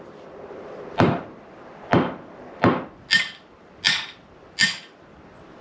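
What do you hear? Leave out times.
About a dozen hammer blows at an uneven pace, with pauses between groups. The first few land dull, and the later ones ring bright and metallic.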